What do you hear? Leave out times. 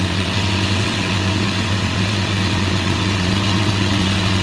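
Diesel engine of a heavy three-axle cargo truck running steadily under load as it climbs toward the listener. It grows gradually louder.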